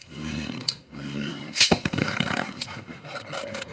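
Beyblade Burst spinning tops whirring and scraping across the plastic floor of the Battle Tower stadium, with one sharp clack about two seconds in.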